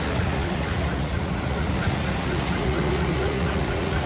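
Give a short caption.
Steady rumbling rush heard from inside a car: muddy flash-flood water pouring across the road, over the low hum of the car's own engine running, with a faint regular ticking.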